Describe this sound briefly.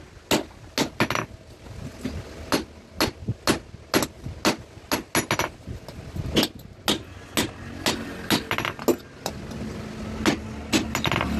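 Motor-driven power hammer pounding a red-hot steel adze (bashula) head in a rapid, steady rhythm.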